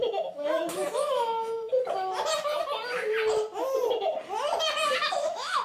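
Baby laughing in a long, nearly unbroken run of high-pitched peals.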